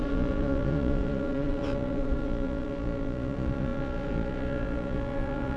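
Electric motor and propeller of an FMS 2000 mm de Havilland Beaver RC plane in flight, a steady whine held at one pitch. Wind rumbles on the microphone underneath.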